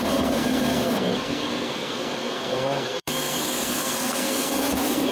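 Cutting plotter running as it cuts paint protection film: a steady mechanical whir from its carriage and feed motors, with a short sudden dropout a little past halfway.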